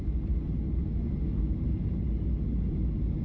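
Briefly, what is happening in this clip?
Cabin noise of a jet airliner on its landing rollout along a wet runway, spoilers raised: a loud, steady low rumble of engines, wheels and airflow as the plane slows.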